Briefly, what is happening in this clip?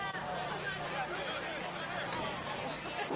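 Indistinct chatter of many voices from spectators and sideline players at a football game.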